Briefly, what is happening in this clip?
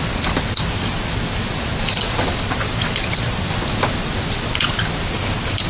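Close-miked chewing of food, with irregular soft wet mouth clicks and smacks.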